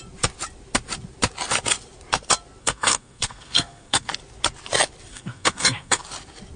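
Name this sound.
clinking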